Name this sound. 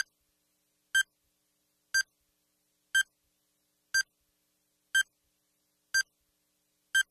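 countdown timer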